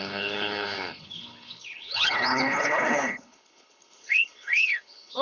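Cattle mooing: two long moos, the first falling in pitch and the second rising, followed by a few short, higher calls near the end.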